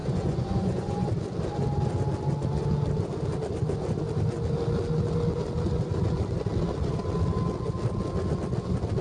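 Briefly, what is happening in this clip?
Caterham race car's Ford Sigma 1.6 engine, heard from the cockpit, its revs climbing in long rising sweeps with a drop in pitch at each gear change, under heavy wind and road noise.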